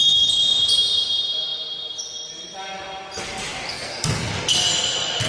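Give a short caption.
A basketball bouncing on a hardwood gym floor, with voices echoing around a large hall, and a few short high steady tones.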